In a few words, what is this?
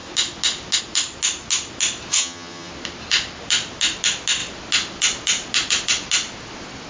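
paintbrush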